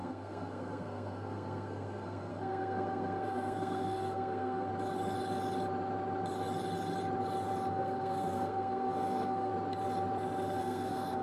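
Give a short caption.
Metal lathe running.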